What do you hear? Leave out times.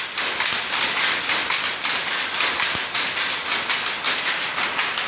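Shuttle power looms running, a continuous fast rhythmic clatter of the shuttle being picked and the reed beating up the weft.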